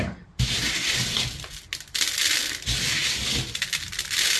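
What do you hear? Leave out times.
Fake clay sprinkles falling by the handful onto a glued bottle neck and the metal baking tray beneath. A few scattered small clicks come first.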